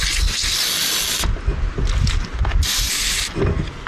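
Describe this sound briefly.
PB Blaster penetrating oil hissing from an aerosol can onto ATV rear brake caliper bolts that won't turn.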